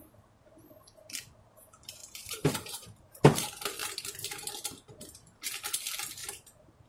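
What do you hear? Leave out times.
Crinkling and scraping of a rolled stack of aluminium foil and plastic laminate sheets being shifted and pushed inside a PVC tube. It comes in irregular bursts.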